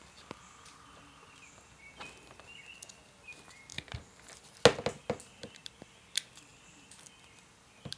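Small scattered clicks and snaps from a hand crimping tool and a tiny wire terminal being handled and crimped. The loudest click comes about four and a half seconds in, followed by a few quick lighter ones.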